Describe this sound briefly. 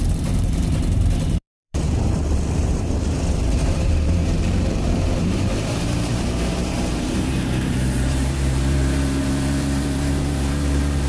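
River launch's engine running under way.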